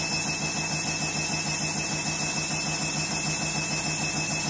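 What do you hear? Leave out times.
Front-loading washing machine on its final spin, running very out of balance: a steady motor hum and high whine under a fast, even pulsing from the lopsided drum.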